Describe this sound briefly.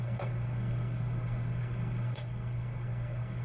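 Switch on a homemade CRT picture-tube tester clicking.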